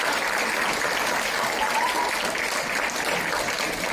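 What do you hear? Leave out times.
Applause from a hall full of people, a dense patter of many hands clapping that gradually dies away.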